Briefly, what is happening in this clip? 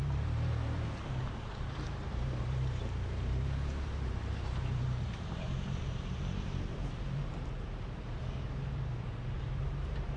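Chevrolet Colorado ZR2 pickup's engine running at low speed as the truck climbs a dirt trail: a steady low hum whose pitch shifts with the throttle.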